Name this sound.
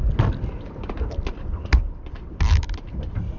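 ice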